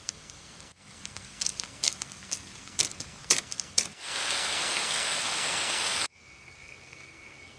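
Wood campfire of stick kindling crackling and popping, about ten sharp snaps over three seconds. Then a loud, even hiss lasts about two seconds and cuts off suddenly.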